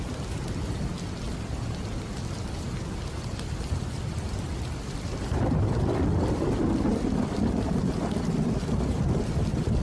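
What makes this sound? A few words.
thunderstorm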